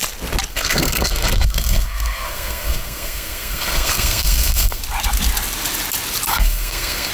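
Footsteps rustling through dry grass and brush, then low rumbling handling noise as the camera is moved and set down in the grass. A single sharp knock comes near six and a half seconds in.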